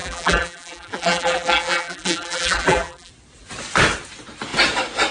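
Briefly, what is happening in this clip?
A person panting hard through burpees with push-ups on a tile floor. Hands and feet thud and scuff on the tiles.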